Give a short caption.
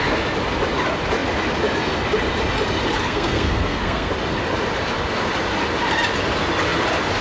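Freight train cars rolling steadily past: a continuous rumble of steel wheels on rail, with irregular clicks and clanks as the wheels cross rail joints.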